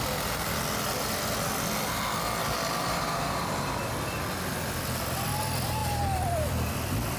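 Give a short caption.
VéloSoleX mopeds riding past in a parade, their small two-stroke engines running steadily.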